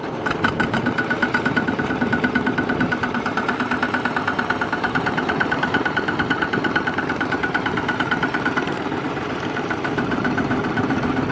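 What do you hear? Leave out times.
Single-cylinder diesel engine of a Kubota ZT155 two-wheel walking tractor running under load with a fast, even chug, growing louder and softer a few times as it tries to drive out of deep mud.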